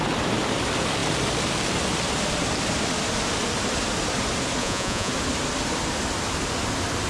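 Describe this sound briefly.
Waterfall on the Gooseberry River pouring close by: a steady, dense rush of falling water.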